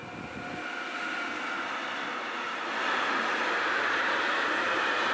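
Electric locomotive and its container freight wagons passing close by at speed, a rushing rail noise that grows louder as the wagons go past. The sound cuts off abruptly near the end.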